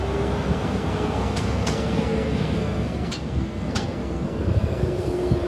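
Diesel garbage truck engines running as the trucks drive by: a steady low rumble with a faint whine that rises and falls twice. A few sharp clicks are heard in the middle.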